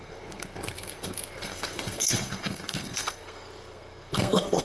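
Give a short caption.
Impact wrench run in short bursts on a wheel's lug nuts, with metallic clinks and rattles of nuts and socket in between.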